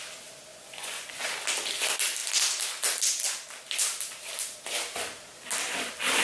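Slime loaded with gold mica powder and stiffened with activator, stretched, folded and squeezed by hand: a quick, irregular run of sticky clicks and pops starting about a second in. Near the end it is pressed down on the table.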